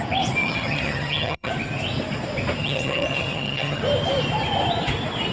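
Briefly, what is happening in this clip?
Small birds chirping faintly, many short high falling notes repeated throughout, over a steady high hiss.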